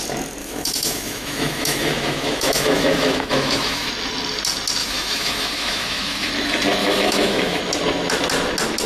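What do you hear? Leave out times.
Märklin Z gauge model train shunting on the layout: many light, irregular clicks and ticks of small wheels and couplings on the track.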